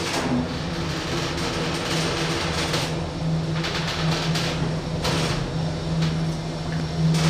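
A KONE EcoDisc gearless traction lift running upward, heard from inside the car: a steady low hum with an even running noise of the car in the shaft, the hum growing stronger about one and a half seconds in.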